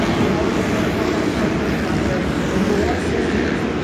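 Several supercross dirt bike engines revving and running around a dirt track inside a domed stadium, a steady loud engine noise with voices mixed in.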